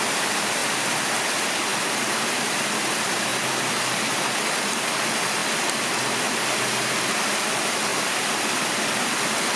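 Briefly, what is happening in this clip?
Creek water rushing steadily down a small rocky cascade.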